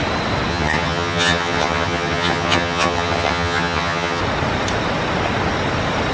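Wooden spatula stirring a stainless steel pot of seafood stew: scattered light clicks and knocks, most of them in the first half, over a steady hiss.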